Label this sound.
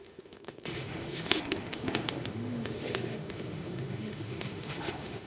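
pouring water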